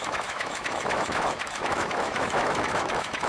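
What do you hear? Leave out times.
Vintage stationary engines running, their spoked flywheels turning.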